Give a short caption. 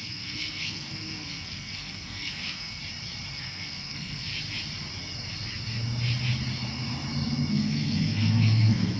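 Night insects, crickets and the like, chirping.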